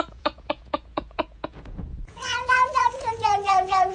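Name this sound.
cat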